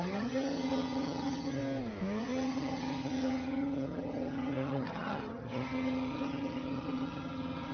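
Ski-Doo 146 mountain snowmobile's two-stroke engine revving up sharply and held at high revs under load in deep powder snow, with two brief dips in revs before it climbs again.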